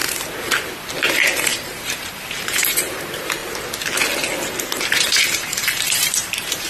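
Crunchy slime being stretched and squeezed by hand, giving faint sticky squishing with scattered sharp crackles and pops, the loudest about one and a half seconds in and about five and a half seconds in.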